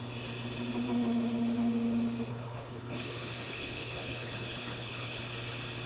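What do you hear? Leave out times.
Metal lathe running while a turning tool cuts a steel part.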